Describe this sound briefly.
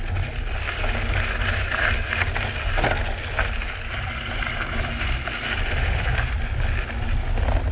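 Drop-bar monstercross bike riding a dirt and rock trail: tyres rolling over gravel with frequent knocks and rattles from the bike over bumps, under a heavy, gusting wind rumble on the microphone.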